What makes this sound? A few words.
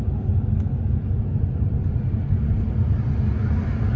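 car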